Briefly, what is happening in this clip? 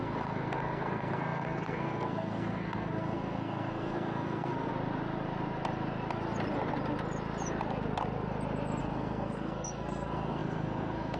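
Engine of the vehicle towing a rider on a board, running steadily with rattling and scattered clicks.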